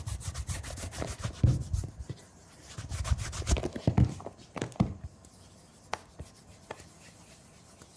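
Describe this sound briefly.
Cotton cloth buffing wax to a mirror shine on a leather shoe. It starts as a faint, soft rubbing.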